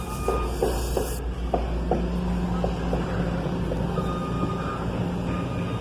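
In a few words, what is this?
backup alarm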